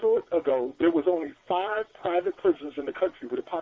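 Speech only: a person talking without a break, with the thin, narrow sound of a telephone line.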